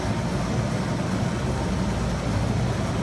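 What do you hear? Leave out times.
Roll-fed intermittent and rotary label printing press running: a steady mechanical hum and rumble.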